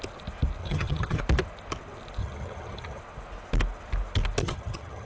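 Computer keyboard being typed on: irregular key clicks, some in quick runs of three or four, others spaced out.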